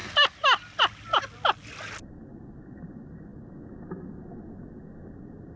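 A person's voice giving five short cries in quick succession, each falling in pitch, over about a second and a half. After that only a faint low background hiss remains.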